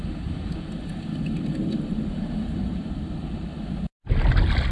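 Wind rumbling on a small camera microphone at sea, a steady low buffeting. Just after four seconds the sound drops out for a moment and comes back louder and rougher.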